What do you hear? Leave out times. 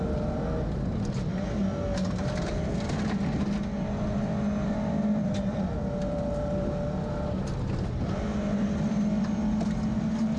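Rally car engine running hard at high, fairly steady revs, heard from inside the cabin at speed on a gravel road. Tyre and gravel noise goes on underneath.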